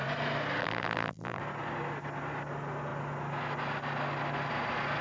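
International Harvester Farmall tractor engine running hard under full load, pulling a weight-transfer sled: a steady low drone, with a brief dropout in the recording about a second in.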